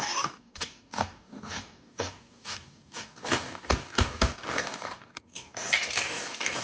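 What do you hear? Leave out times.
Chef's knife chopping peppers on a wooden cutting board, in runs of quick knocks, with scraping and clatter of kitchen utensils.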